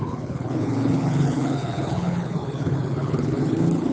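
A motor vehicle's engine running close by, with a steady low hum that gets louder over the first second and then holds.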